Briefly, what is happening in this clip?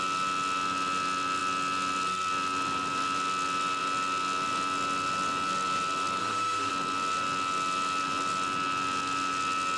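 E-flite Apprentice S 15e's electric motor and propeller in flight, recorded on board.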